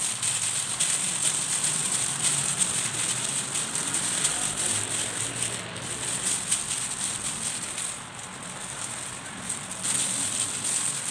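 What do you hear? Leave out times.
Thin disposable plastic gloves crinkling and rustling as gloved hands squeeze and shape mashed potato around carrot sticks, a continuous crackly rustle with soft squishing.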